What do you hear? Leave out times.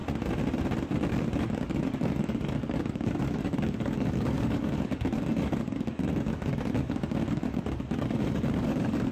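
Kerala temple-festival fireworks (vedikkettu) at full barrage: countless firecrackers and shells exploding in rapid succession, merging into one loud, unbroken din with no pause.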